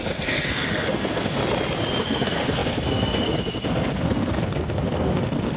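Amphibious aircraft's engines running loud and close, with a high whine that slowly falls in pitch, over heavy wind buffeting on the microphone.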